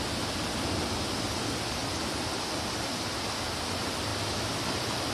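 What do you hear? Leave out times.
Thunderstorm: steady heavy rain.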